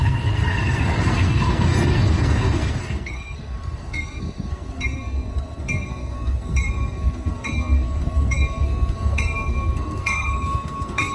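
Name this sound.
crossing bell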